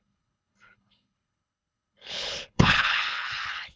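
After about two seconds of near silence, a person lets out two loud, breathy bursts of air right into a headset microphone: a short one, then a longer, louder one.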